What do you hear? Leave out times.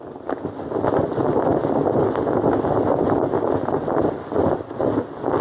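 Flag flapping in the wind.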